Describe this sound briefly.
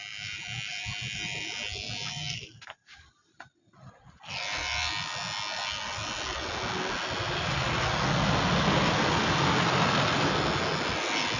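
Electric hair clippers running and cutting short hair.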